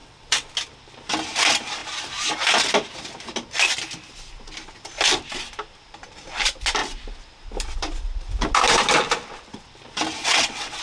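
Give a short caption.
A jungle knife chopping wood.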